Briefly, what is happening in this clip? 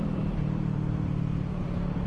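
Kawasaki Eliminator 450's parallel-twin engine running steadily at highway cruising speed, with wind and road noise, heard from the rider's seat.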